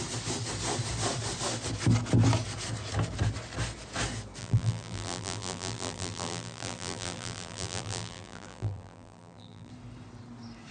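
Stiff-bristled scrub brush rubbing back and forth over the wet plastic of a caravan waste water container coated in Cif cream cleaner: quick, repeated scratchy strokes that stop about eight seconds in.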